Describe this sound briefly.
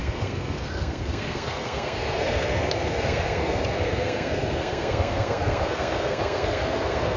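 Ocean surf breaking on a stony shore.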